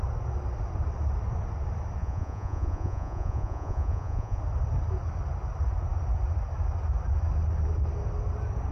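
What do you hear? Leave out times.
Crickets chirping steadily in grass, with a low rumble underneath.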